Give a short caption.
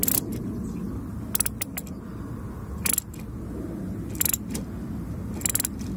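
Ratcheting socket wrench tightening a wiper arm's retaining nut.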